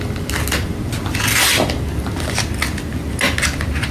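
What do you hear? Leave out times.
Scissors cutting open plastic packaging.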